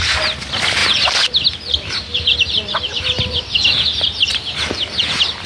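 A flock of chicks and ducklings peeping: short, high cheeps repeated several times a second, almost without a break.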